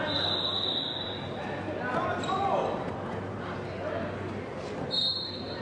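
Voices shouting in an echoing gym hall, with a steady high whistle held for about a second near the start and blown again briefly near the end.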